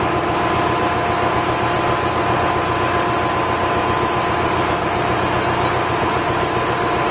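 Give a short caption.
Steady engine-room machinery din from other running engines nearby, a constant heavy hum with two steady whining tones over it. The Yanmar diesel under overhaul is itself stopped.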